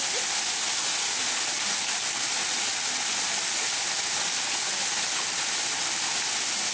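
Steady hiss of splashing water, with faint small splashes from little penguins swimming and diving in a shallow pool.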